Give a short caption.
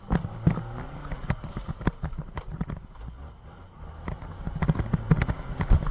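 IVECO trial truck's diesel engine running, heard inside the cab, with the cab and its fittings rattling and knocking constantly as the truck works over rough ground.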